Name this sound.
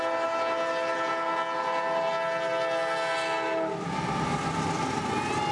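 freight train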